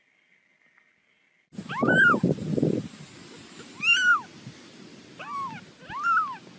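Tabby kitten mewing four times, starting about one and a half seconds in: short, high-pitched calls that rise and then fall. The first mew comes with a low, muffled rustle.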